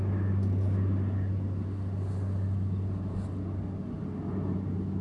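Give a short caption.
Beech King Air 350 twin turboprop climbing out just after takeoff.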